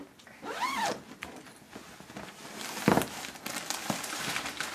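Zipper on a pillow's clear plastic packaging bag being pulled open, and the plastic rustling as the pillow is drawn out. One sharp rasp about three seconds in is the loudest sound.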